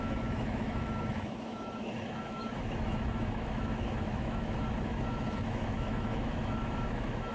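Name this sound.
back-up alarm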